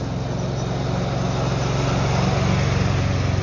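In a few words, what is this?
engine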